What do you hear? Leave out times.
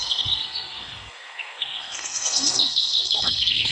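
Many small birds chirping.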